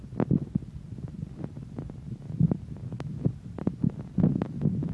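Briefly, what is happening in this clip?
Wind buffeting the microphone outdoors on a ski slope: a low rumble broken by frequent irregular thumps.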